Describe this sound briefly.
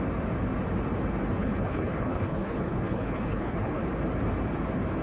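Steady jet airliner cabin noise.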